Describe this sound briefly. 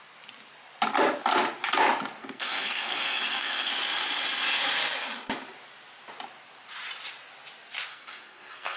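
Kitchen handling sounds.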